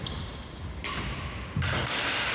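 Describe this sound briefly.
Badminton rally in a large hall.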